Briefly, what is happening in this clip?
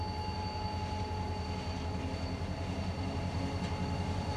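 Freight train with an EMD diesel locomotive approaching and growing steadily louder.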